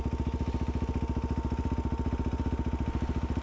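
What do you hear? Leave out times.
KTM RC 390's 373cc single-cylinder engine idling through a Yoshimura full-system exhaust with a steady, rapid beat.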